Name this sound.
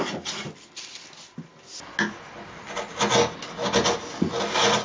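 blade scraping wood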